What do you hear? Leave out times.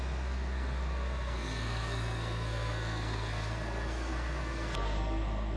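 Bobcat 743 skid-steer loader's engine running steadily, its note stepping up and down a few times as it digs, with scattered knocks and scrapes from the bucket working the dirt.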